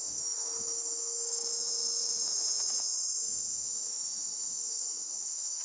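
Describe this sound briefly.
A male cicada singing.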